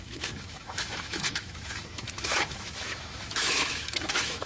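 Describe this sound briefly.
A toilet flushing repeatedly.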